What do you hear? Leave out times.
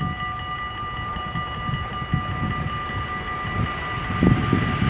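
Dutch level-crossing bells ringing steadily.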